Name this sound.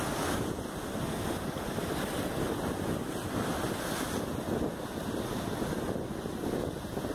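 ocean waves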